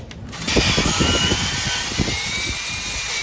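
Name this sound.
drill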